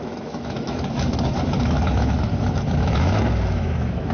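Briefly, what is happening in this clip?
Race vehicle engines running loudly in the salt-flat staging lane.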